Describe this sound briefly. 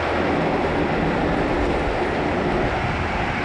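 Snowmaking guns blowing: a steady rushing hiss with a low hum that grows louder.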